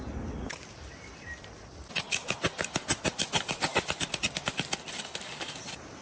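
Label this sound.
tapping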